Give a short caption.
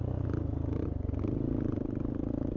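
Vehicle engine running steadily while driving over a rough, unpaved mountain track, with clattering and scraping knocks from the bumpy surface.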